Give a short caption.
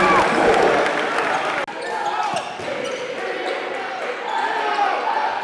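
Basketball game sound in a gym hall: a ball bouncing on the court under a crowd's shouting and chatter.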